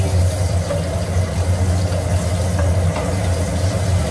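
Kitchen chimney (range hood) exhaust fan running with a steady low hum over the stove, with a few faint clinks of a utensil in the pot.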